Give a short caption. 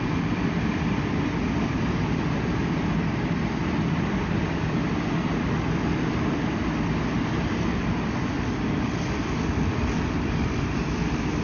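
Custom-built rice combine harvester cutting and threshing rice: a steady drone from its engine and threshing machinery.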